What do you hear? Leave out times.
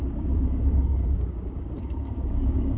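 Car cabin rumble while driving: low, steady road and engine noise heard from inside the moving car.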